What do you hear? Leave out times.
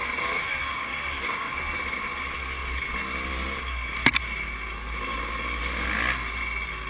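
Dirt bike engine running along a trail, its pitch rising and falling again and again as the throttle is opened and closed, over steady wind rumble on the camera microphone.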